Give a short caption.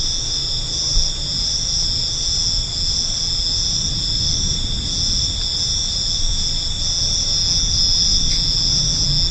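Steady, high chirring of night insects, with one band pulsing in a regular rhythm.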